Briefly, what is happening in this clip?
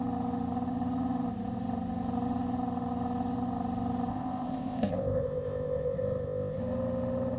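Quadcopter's electric motors and propellers running in flight, heard up close from the camera on the drone.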